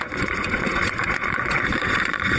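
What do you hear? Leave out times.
Mountain bike rolling fast down a dirt trail, heard from a camera clamped to the seatpost: steady tyre noise on dirt with constant rattling and rumble from the bumps, plus wind noise.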